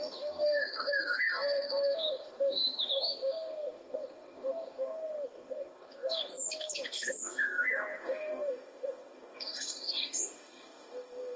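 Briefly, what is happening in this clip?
Morning birdsong.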